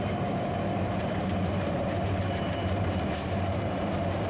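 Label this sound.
diesel locomotive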